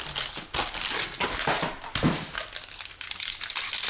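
Foil trading-card pack wrapper crinkling in the hands as it is handled, with irregular crackles and a few sharp clicks.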